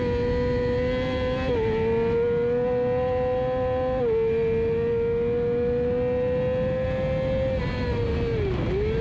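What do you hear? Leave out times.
Racing sport bike engine held at high revs, heard from on board. Its pitch climbs slowly in long pulls and jumps abruptly at several gear changes.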